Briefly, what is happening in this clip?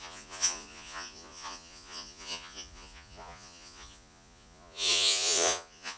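Close-miked eating sounds of a dumpling and clam noodle soup: wet chewing and mouth clicks throughout.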